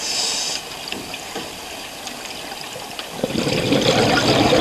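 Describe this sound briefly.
Scuba regulator breathing underwater.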